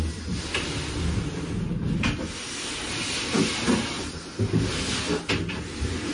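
Upright IKEA PAX wardrobe frame being shuffled across the floor into place: a low, steady scraping rumble with a few short knocks of the board frame.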